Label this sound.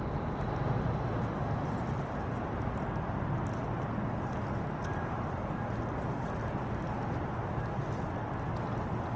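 wind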